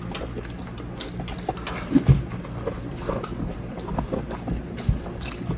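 Close-miked chewing and mouth sounds of two people eating chicken and rice with their hands: scattered soft wet clicks and smacks, slightly louder about one and a half seconds in.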